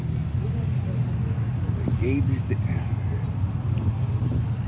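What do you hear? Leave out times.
Outdoor background of a steady low rumble.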